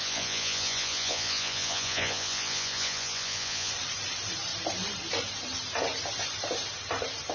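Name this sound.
frying food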